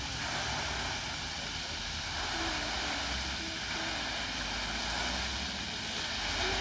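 Lake fountain jet splashing steadily as its spray falls back onto the water, a continuous even rushing hiss with a low rumble beneath.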